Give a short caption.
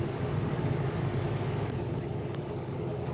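A motor running with a steady low hum.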